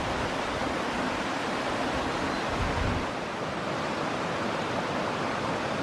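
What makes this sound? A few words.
noise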